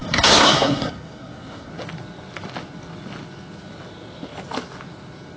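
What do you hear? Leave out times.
Homemade slingshot crossbow with thick 20 mm spear-gun rubber bands (about 200 lb draw) shooting a 22 mm lead ball against a stone.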